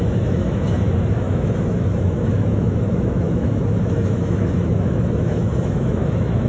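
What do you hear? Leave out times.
Miami Metromover rubber-tired people-mover car running along its guideway, heard from inside the front car: a steady low rumble.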